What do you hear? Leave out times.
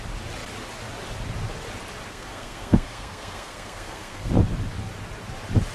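Wind buffeting the microphone over a steady rush of sea and wind, with several sudden low thumps of gusts.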